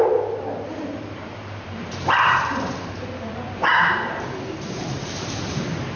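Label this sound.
dog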